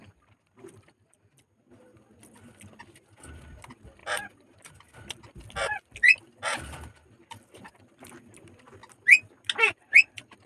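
Close-up eating sounds of a person eating rice and chicken by hand: chewing and lip smacking in short, sharp bursts, with some short high squeaky sounds among them.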